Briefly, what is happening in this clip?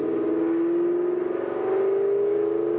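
Ford Mustang engine pulling in gear, heard from inside the cabin, its pitch rising steadily as the car accelerates.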